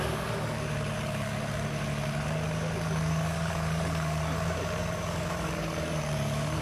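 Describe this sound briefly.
Engine of a 4x4 off-road race vehicle running at a steadily held speed.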